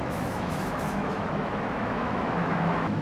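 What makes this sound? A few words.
spray can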